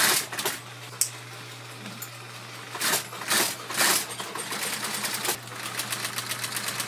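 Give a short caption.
Industrial sewing machine stitching leather.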